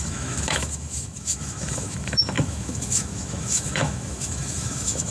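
Scattered clicks and knocks from a torque wrench and socket on a GMC Envoy's 35 mm front axle nut as it is torqued to about 110 ft-lb, with one sharp click about halfway through, over a faint steady hum.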